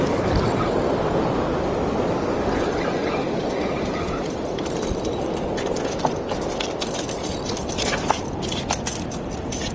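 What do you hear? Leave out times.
Wind buffeting the microphone over waves washing against jetty rocks, a steady rushing noise.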